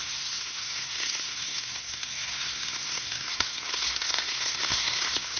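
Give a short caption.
Whole fish frying in hot oil in a nonstick pan: a loud, steady sizzle with scattered pops that starts suddenly as the fish goes into the oil.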